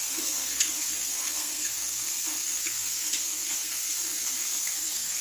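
Kitchen sink tap left running, a steady hiss of water, with a faint click about half a second in.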